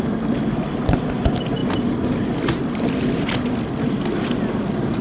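Jet ski engine running steadily, with wind buffeting the microphone and two low thumps about a second in.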